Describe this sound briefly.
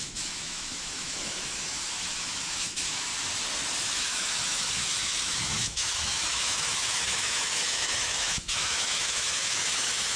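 Gravity-feed paint spray gun hissing as it sprays paint onto the truck's bodywork. The steady hiss is broken by many brief pauses.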